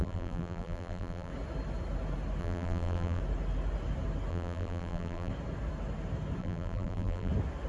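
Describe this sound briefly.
V/Line N class diesel-electric locomotive running past along the platform and pulling away, a steady engine and wheel rumble that stays heavy in the low end.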